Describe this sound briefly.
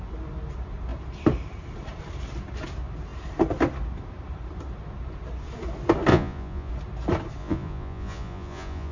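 Cardboard shoe boxes being handled on shelves: pulled out, flipped upside down and set back, giving about a dozen irregular knocks and scrapes over a steady low hum.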